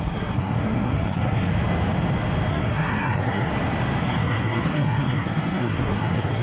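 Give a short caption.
Jet airliner engines running.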